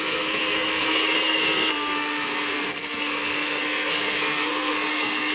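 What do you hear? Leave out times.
Electric hand mixer whipping egg-white meringue in a glass bowl. After a few knocks.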